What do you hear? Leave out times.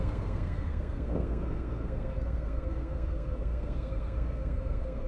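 Harley-Davidson V-twin motorcycle engine running steadily under way, heard from the rider's seat as a low rumble mixed with wind noise.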